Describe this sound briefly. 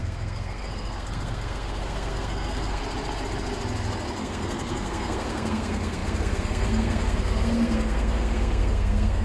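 Magirus Deutz 170D11 truck's air-cooled diesel engine running at low speed as the truck crawls along a gravel track, getting louder as it draws near and passes close by.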